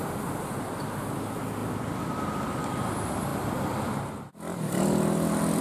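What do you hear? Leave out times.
Tour bus diesel engines and road traffic: a Mercedes-Benz OF 917 bus runs past with a steady rushing noise.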